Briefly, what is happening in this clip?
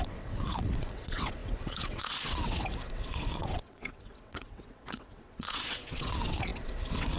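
Close-miked eating sounds: a run of crisp crunchy bites and chewing on crusty bread-like food.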